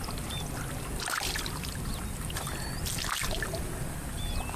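Hands groping through shallow muddy water, with two brief splashes, about a second in and about three seconds in.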